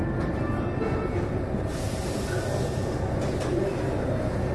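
Rubber-tyred Paris Métro line 4 train running through a tunnel: a steady rumble of tyres and running gear. Faint whining tones sound in the first second, and a spell of high hiss comes about two seconds in.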